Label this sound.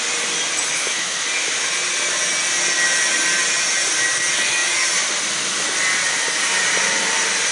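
hiss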